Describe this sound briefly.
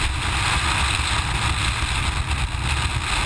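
Mitsubishi Lancer Evo IX rally car driven hard, its turbocharged 2.0-litre four-cylinder engine running under load, mixed with heavy wind rush on a camera mounted outside on the car body. The sound dips briefly several times.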